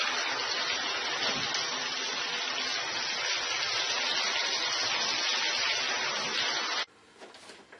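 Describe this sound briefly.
Handheld shower spraying water into a bathtub.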